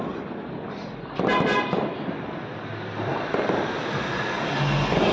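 Diwali firecrackers going off around the neighbourhood, a continuous din of distant bangs and rumble with sharper cracks, and a brief horn-like tone about one and a half seconds in.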